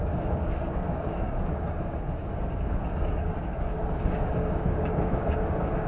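Steady road noise of a vehicle driving along a concrete highway, tyres and engine heard from inside the cab, with a faint steady hum joining about halfway through.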